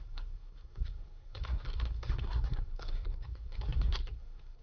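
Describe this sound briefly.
Typing on a computer keyboard in quick bursts of key clicks.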